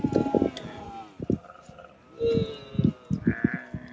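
Dromedary camels calling: a long bleating call that falls in pitch over the first second, then a shorter call about two and a half seconds in.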